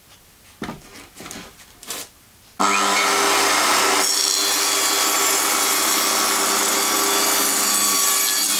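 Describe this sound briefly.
Handheld circular saw cutting through a sheet of OSB board.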